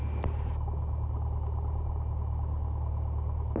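Cessna 172's piston engine running steadily at low power, heard from the cockpit as an even low drone. A single click comes about half a second in, and a band of radio hiss cuts off just under a second in.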